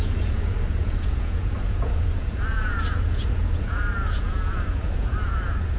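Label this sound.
crow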